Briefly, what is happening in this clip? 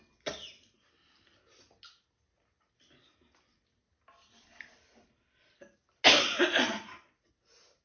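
Table eating sounds: short clicks of spoons and chopsticks against bowls and a pan.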